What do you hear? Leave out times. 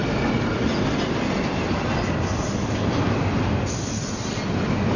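Union Pacific diesel locomotives pass with a heavy engine drone and a whine that falls in pitch. The double-stack container cars behind them roll by with steady wheel-on-rail noise, clicking over rail joints, and a few brief wheel squeals later on.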